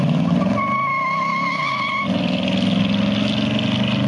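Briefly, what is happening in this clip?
Pickup truck engine accelerating hard.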